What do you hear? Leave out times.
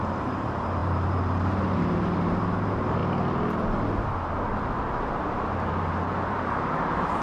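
Road traffic: a steady rumble of motor vehicles.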